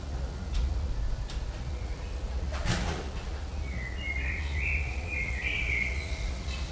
spring evening ambience in backyard, sounds from inside, crows, blackbird
15 June 2019, ~22:00